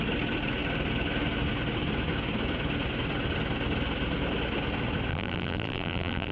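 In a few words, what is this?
boat engine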